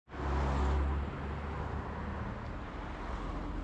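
Wind rumble on the microphone and street noise while riding a bicycle through city traffic, loudest in the first second.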